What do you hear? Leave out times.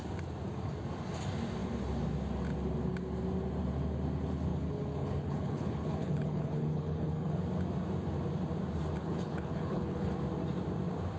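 A PAZ 320405-04 city bus's diesel engine, heard from inside the cabin.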